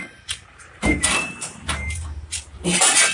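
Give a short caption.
Samsung top-load washing machine, lying on its side and set to spin, making a series of loud clunks and rattles from its drive and shift actuator, with a low hum in between. The machine keeps cutting the spin short because its lid-open protection is tripped.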